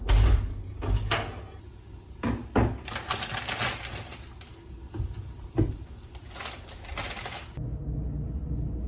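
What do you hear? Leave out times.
Cooking sounds at a stovetop: a pot, lid and utensils clinking and knocking now and then.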